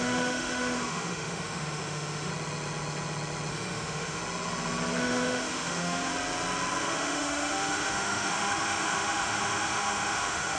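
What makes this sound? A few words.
distributor tester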